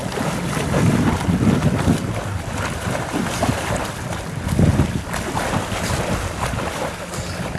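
Sea water splashing as a swimmer does front crawl, arms and kicking feet churning the surface in irregular strokes, with wind buffeting the microphone.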